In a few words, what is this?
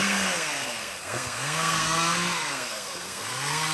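engine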